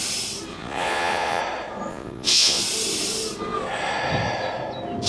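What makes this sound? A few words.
breathing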